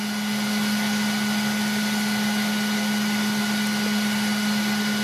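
Electric dryer running with a steady hum: a strong low tone with a faint higher whine over a smooth rush of air.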